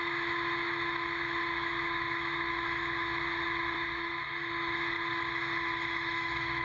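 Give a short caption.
Kasama 90E radio-controlled helicopter's drivetrain and rotors running steadily in flight, heard from on board: a loud, constant whine held at an even pitch, dipping slightly a few times.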